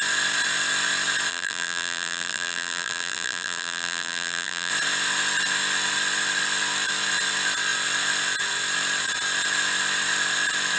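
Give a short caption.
Miniature three-cylinder steam engine running steadily under steam, giving a continuous high-pitched whine with a hiss.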